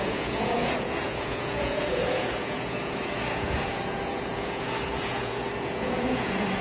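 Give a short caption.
Gravity-feed airbrush spraying lemon-yellow lacquer paint thinned with lacquer thinner: a steady hiss of compressed air and paint mist, held evenly without a break.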